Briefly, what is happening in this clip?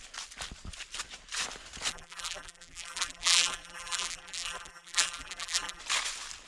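A hiker's footsteps on a forest path covered in leaf litter and low plants, an irregular run of short crunching steps.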